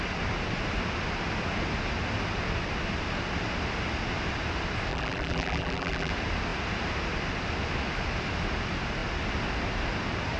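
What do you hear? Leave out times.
Snoqualmie Falls roaring: a loud, steady, unbroken rush of falling water.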